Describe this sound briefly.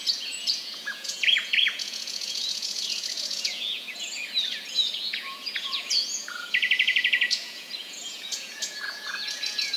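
Many small birds chirping.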